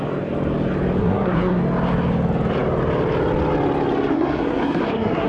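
Radial engine and propeller of a replica WWII Japanese warbird running at power on a low flyby. The engine note drops in pitch as it passes overhead.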